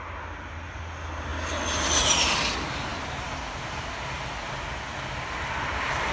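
Passenger train passing at speed. Its rushing noise swells about one and a half seconds in, with a brief falling whine, eases off, then rises again near the end as the rear of the train goes by.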